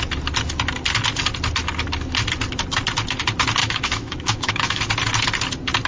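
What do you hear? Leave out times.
Fast, continuous typing on a computer keyboard.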